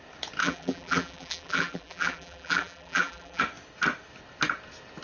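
Ratcheting hand tool clicking about twice a second, a single click on each back-swing, as it loosens a grounding-point nut on the VCR drive's metal chassis.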